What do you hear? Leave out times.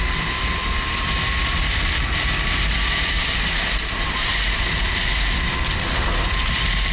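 Go-kart engine running under way, its pitch rising and falling slowly as it speeds up and slows, over a steady low rumble.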